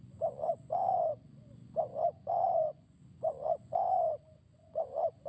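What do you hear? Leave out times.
Spotted dove cooing close up.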